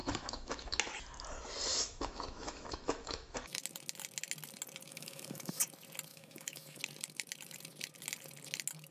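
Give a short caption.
Close-miked eating: chewing and slurping noodles, with many small clicks of a fork and spoon against a plate.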